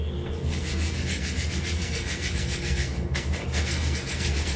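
Puffed rice (muri) being shaken in a plastic sieve, a rapid, even rhythmic rattling hiss of the dry grains, with a short break about three seconds in: the rice is being sifted to shake out sand.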